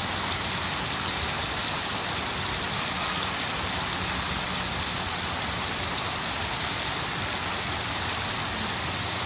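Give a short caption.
Steady rushing of running water, as from a pond's water feature, over a faint low hum.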